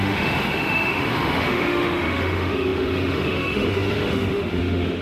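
Diesel engine of a Mitsubishi Fuso light truck running steadily under load as the truck crawls through deep mud.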